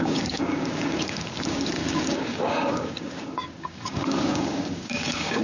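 Wet ramyeon noodles being lifted out of broth with wooden chopsticks: soft squishing and dripping, with scattered light clicks of the chopsticks against the pot and bowl.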